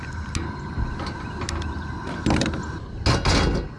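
A propane camp stove burner running with a steady hiss and faint whine, while a cast iron skillet is set down on the stove's metal grate with several sharp clanks, the loudest about two and a half seconds in.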